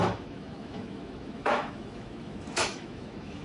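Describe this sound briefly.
A plastic blender pitcher and small drinking glasses being set down and shifted on a wooden countertop.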